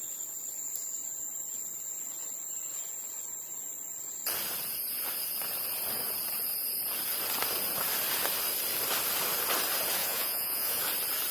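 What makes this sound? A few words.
insects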